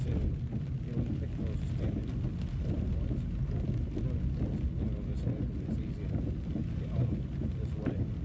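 Steady low rumble inside a moving car on rain-soaked roads: tyres on wet tarmac and the engine running, with heavy rain on the windscreen.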